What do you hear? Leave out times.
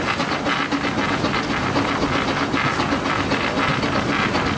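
Keck-Gonnerman steam traction engine running belted to a Baker fan, working under load: steady, rapid exhaust beats from the stack over a constant hiss of steam.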